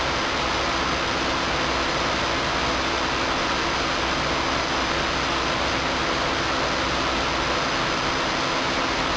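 Sun Ultra 1 workstation's cooling fans running with a steady hiss and faint steady hums as it boots from CD-ROM. A low hum underneath drops away about seven and a half seconds in.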